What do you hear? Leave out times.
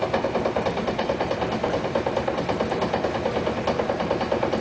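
1956 Chrysler New Yorker's 354 Hemi V8 idling in neutral with the wheels off the ground, over a steady rhythmic 'dong dong dong' knock from the rear axle and drive shaft turning freely. The knocking comes only while the brakes are off, which points to the driveline rather than the engine.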